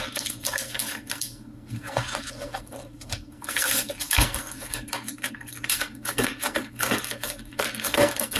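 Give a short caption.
VHS cassettes and their cases being handled: irregular plastic clicks, knocks and rustling.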